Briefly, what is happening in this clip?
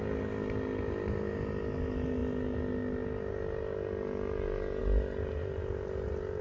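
Federal Signal STL-10 tornado siren winding down after its test, its tone sliding slowly lower and fading.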